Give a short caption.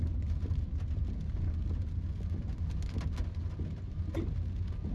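Steady low rumble of a car driving on a wet road, heard from inside the cabin, with rain on the car and a few scattered sharp taps.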